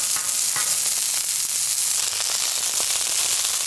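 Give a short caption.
A knife slicing a tomato on a wooden cutting board, with a few light taps.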